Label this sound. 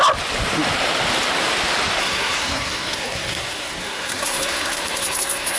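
dog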